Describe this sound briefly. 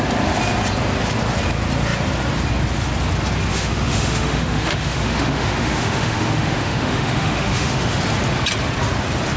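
Steady rumble of road traffic running close by, with faint voices in the background and a few light clicks.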